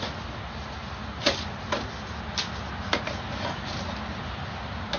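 Scattered sharp clicks and taps, about five, over a steady low hum.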